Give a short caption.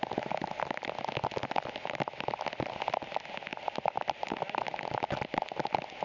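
Heavy rain pouring down.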